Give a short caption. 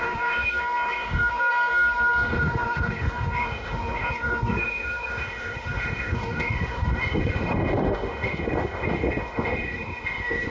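Level crossing alarm bells ringing steadily.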